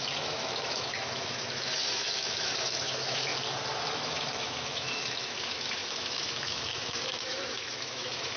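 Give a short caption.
Dry red chillies and sliced onions frying in hot oil in a black iron kadhai.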